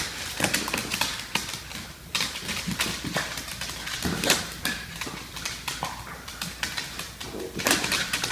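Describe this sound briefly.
Two dachshunds play-fighting on a hardwood floor: rapid, irregular clicking and scrabbling of their claws on the wood as they scuffle and spin around each other.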